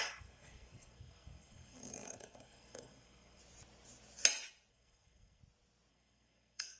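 Spoon scraping through frozen ice-cream cake and clinking against the plate, with one sharp clink a little after halfway and a few lighter taps near the end.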